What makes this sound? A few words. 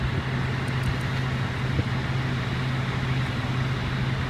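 vehicle engine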